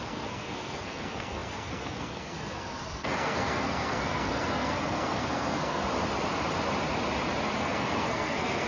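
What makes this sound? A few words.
creek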